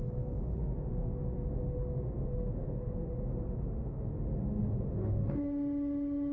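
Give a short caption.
Steady highway road and engine noise inside a moving vehicle.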